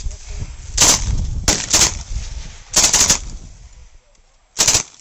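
Thompson submachine gun with a drum magazine firing short bursts, about five within a few seconds, roughly a second apart, each followed by a low rumbling echo.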